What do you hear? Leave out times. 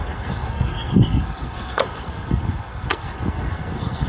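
Handling noises from setting up a roof top tent: one dull thump.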